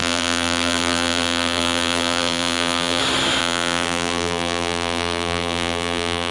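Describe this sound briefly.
Ninja countertop blender running at full speed, blending frozen strawberries, banana, spinach and water into a smoothie.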